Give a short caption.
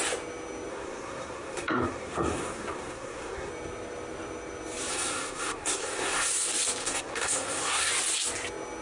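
A plywood board being handled on a CNC's MDF spoil board: a few sharp wooden knocks as it is set down and shifted.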